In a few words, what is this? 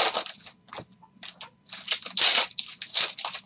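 card pack wrapper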